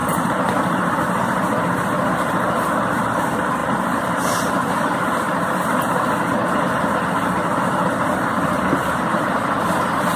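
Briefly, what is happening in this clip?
Steady mechanical drone that stays even throughout.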